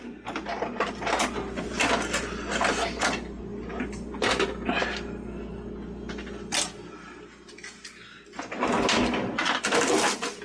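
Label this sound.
toy carousel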